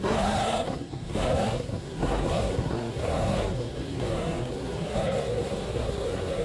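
FPV quadcopter's brushless motors and propellers whining, heard from the camera on the quad. The pitch swells up and down with each throttle change about once a second, then holds steady for the last couple of seconds as the quad hangs low near the ground.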